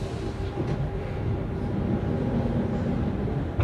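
Exhibition-hall background noise: a steady murmur with a faint hum, and a single thump near the end.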